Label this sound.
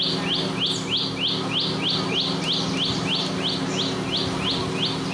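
chirping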